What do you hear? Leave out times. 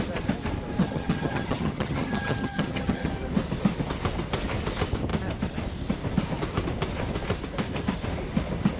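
InterCity 125 (HST) train rolling past: the Mark 3 coaches' wheels clatter and click over the rail joints above a steady low rumble.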